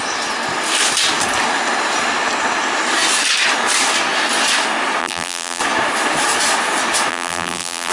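Steady background hiss with a few soft clicks and knocks, the loudest about three and a half seconds in: a smartphone being handled and turned in the hands as its screen is tapped.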